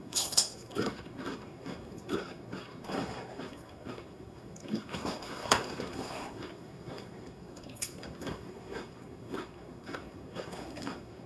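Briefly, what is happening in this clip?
Kettle Brand sea salt potato chips being bitten and chewed close to the microphone: irregular crunches and crackles.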